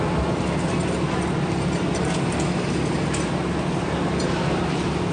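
Steady low drone of a moored fishing boat's engine running at idle, with scattered light clicks and clinks.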